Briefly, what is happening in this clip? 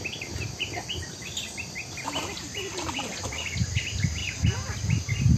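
Insects trilling steadily.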